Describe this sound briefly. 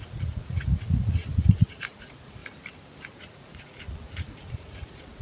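Insects chirring in a steady, faint high drone.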